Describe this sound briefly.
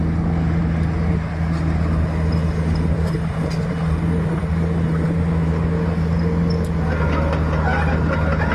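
Kubota KX161-3 mini excavator's diesel engine running steadily under hydraulic load as the boom and arm are worked, its note dipping briefly a few times.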